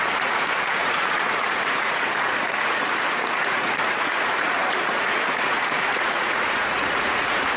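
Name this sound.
audience applause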